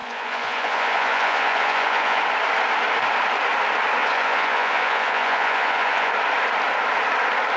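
Audience applauding, swelling over about the first second and then holding steady.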